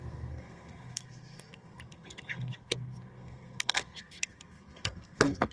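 Handling noise inside a vehicle: a run of sharp clicks and light knocks as the phone is moved about against the dashboard and window, loudest about three and a half and five and a half seconds in, over a low steady hum that fades about halfway.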